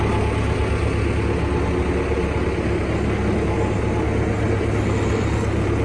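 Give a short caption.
Telehandler's diesel engine running steadily as it lifts and carries a heavy load.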